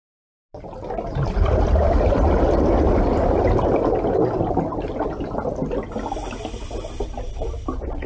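Water rushing and pouring steadily, starting abruptly about half a second in.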